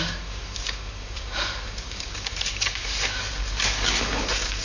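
A man's heavy, gasping breaths, and the short crackles of a paper letter being taken and unfolded in his hands.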